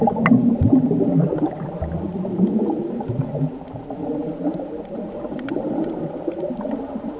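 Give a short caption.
Bubbles gurgling and water sloshing as heard underwater by a submerged camera, the snorkeler's air bubbles streaming past it. A few sharp clicks stand out.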